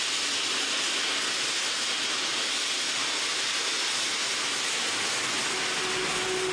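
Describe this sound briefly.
A steady, even hiss, strongest in the upper range with almost no low end, starting abruptly just before and holding at a constant level throughout.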